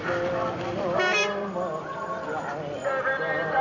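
Voices of a walking crowd talking in the street, with a short horn toot a little over a second in, followed by a thin, steady high-pitched tone lasting under two seconds.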